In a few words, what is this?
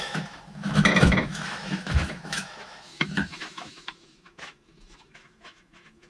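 wood scraping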